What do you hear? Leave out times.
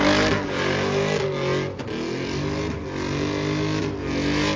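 Chevrolet Silverado pickup drifting in circles, its engine revving hard, the pitch swinging up and down again and again, while the rear tyres spin and squeal in a cloud of smoke.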